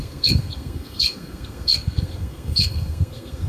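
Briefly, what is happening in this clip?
Barn swallows chirping.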